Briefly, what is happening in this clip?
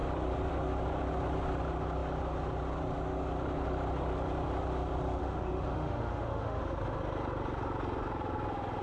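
Coleman RT200 minibike's 196cc single-cylinder four-stroke engine running steadily under way.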